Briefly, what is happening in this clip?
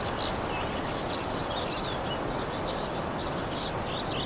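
Small songbirds chirping and trilling in quick, overlapping phrases over a steady background hiss of open-air ambience.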